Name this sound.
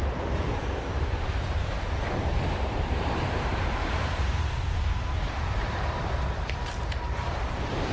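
ocean surf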